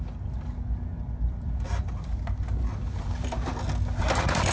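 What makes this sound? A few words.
pull-start engine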